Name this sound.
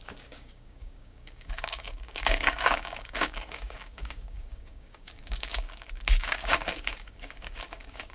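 card pack wrapper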